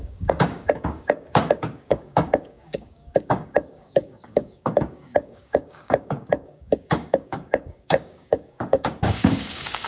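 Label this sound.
knife chopping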